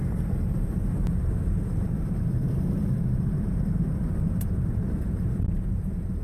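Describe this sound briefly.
A 1998 Camaro's LS1 5.7-litre V8 heard from inside the cabin while driving, a loud, steady low rumble whose pitch rises several times as the car pulls away and accelerates.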